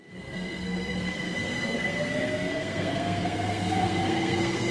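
London Overground electric train accelerating, its traction motors whining and rising steadily in pitch over a steady high-pitched tone and a rumble of wheels on rail.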